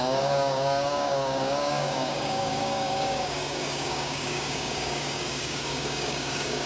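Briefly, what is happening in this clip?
Vertical band sawmill cutting timber lengthwise: a wavering whine from the blade in the cut over a steady low hum.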